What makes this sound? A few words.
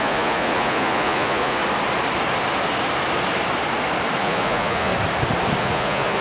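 river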